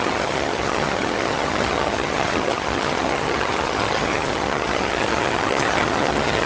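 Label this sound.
river rapids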